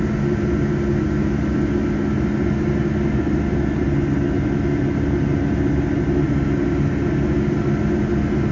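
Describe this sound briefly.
Jet engines of a Boeing 757-200 heard from inside the cabin in flight: a loud, steady drone with a few constant tones, unchanging throughout.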